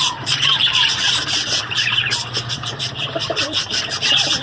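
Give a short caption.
Dense, continuous chirping of many small birds, with pigeons cooing now and then.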